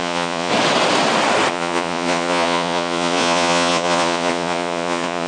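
Small Baltic Sea waves washing onto the beach: a steady, even wash of surf.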